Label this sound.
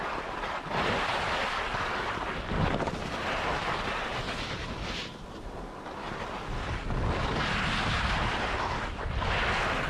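wind noise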